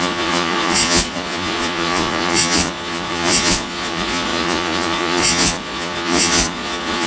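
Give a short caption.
Arco hit-and-miss gas engine running under load, belted to a Straub grist mill grinding corn.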